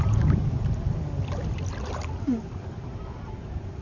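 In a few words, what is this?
water splashing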